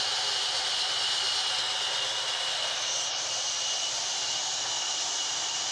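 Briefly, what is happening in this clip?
Sawmill vertical band saw running and ripping a long timber plank.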